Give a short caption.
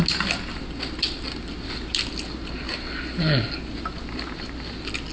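Close-miked chewing of crunchy batter-fried shrimp tempura: crisp bites and crunches that come and go.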